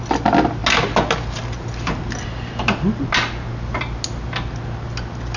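Irregular clicks and light metallic taps of a small ratchet turning the screw of a hose clamp on an upper radiator hose, a few clicks half a second in uneven bunches.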